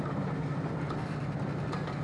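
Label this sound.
train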